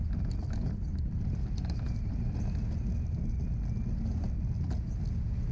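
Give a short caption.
DN iceboat's steel runners rumbling over lake ice at speed: a loud, steady low roar with scattered clicks and ticks, mixed with wind buffeting the microphone.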